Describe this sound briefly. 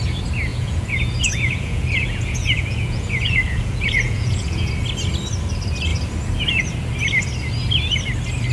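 A chorus of small birds chirping and singing, dense quick chirps one after another, over a steady low rumble.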